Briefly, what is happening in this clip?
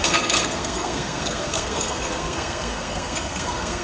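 Ride-on miniature train running along its track.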